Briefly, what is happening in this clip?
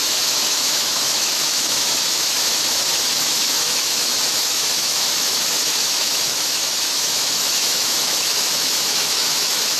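Heavy rain falling steadily: a dense, even hiss of the downpour with water splashing onto hard wet ground.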